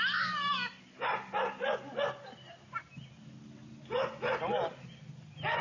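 A dog barking in short runs of three or four quick barks, with a high, wavering whine at the start and again near the end.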